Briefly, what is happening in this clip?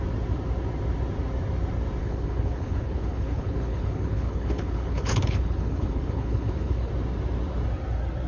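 GMC Yukon Denali's V8 idling steadily, heard from inside the cab, with no surging or jumping in the idle. There are a couple of light clicks from handling in the cab.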